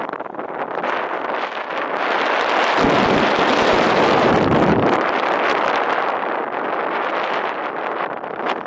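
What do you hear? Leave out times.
Wind buffeting and rushing over the microphone of a paraglider's camera during the takeoff run and climb-out.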